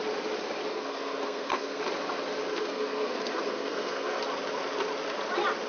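Steady rush of water and a low engine hum aboard a moving pole-and-line fishing boat, with scattered light knocks and one sharp knock about a second in.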